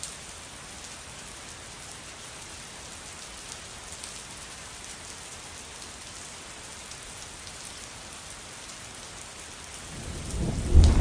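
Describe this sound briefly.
Steady rain falling in an even hiss.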